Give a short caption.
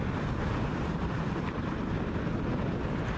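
Steady rumble of a Cessna Citation CJ3's twin turbofan engines on landing approach, mixed with wind buffeting the microphone.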